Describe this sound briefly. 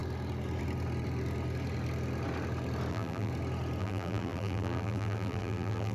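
Vintage International Harvester tractor's four-cylinder engine running steadily at an even speed while driving.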